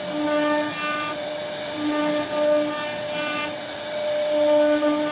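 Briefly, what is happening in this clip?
CNC router spindle running steadily with a high whine as its bit carves a scroll pattern into a wooden door panel.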